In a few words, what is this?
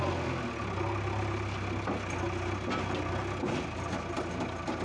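backhoe loader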